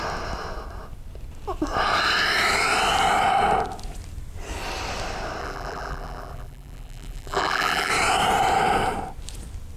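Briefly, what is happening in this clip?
A man breathing deeply and slowly in paced exercise breathing, exhaling down and inhaling up through a squat.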